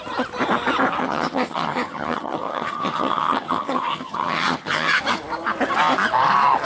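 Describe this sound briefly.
A flock of farm poultry calling over one another, many loud pitched calls overlapping throughout.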